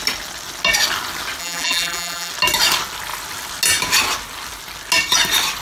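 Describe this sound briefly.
A cooking spoon stirring vegetables in a stainless steel pot, knocking and scraping against the metal in about a dozen sharp clinks.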